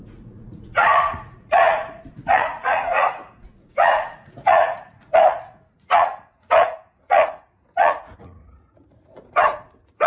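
A dog barking repeatedly in short, sharp barks, about fourteen of them at roughly one or two a second, with a short pause near the end.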